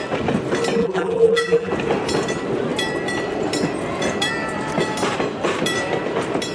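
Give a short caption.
Passenger cars of a heritage excursion train rolling past at speed, their wheels clicking steadily over the rail joints. A thin, steady high-pitched ring sounds throughout.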